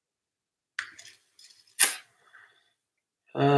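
A few short clicks and then one sharp, louder click about one and a half seconds in. A man's drawn-out 'umm' of hesitation follows near the end.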